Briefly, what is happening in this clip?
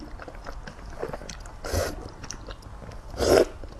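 Close-miked eating of wide noodles in a spicy broth.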